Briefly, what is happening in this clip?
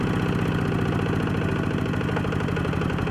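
The single-cylinder diesel engine of a two-wheel walking tractor chugging with a rapid, even firing beat.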